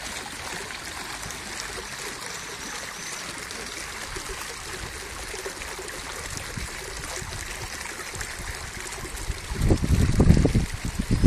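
Water of a tiered stone fountain flowing and trickling over its ledges into the basins, a steady rush. In the last two seconds loud, irregular low rumbles come over it.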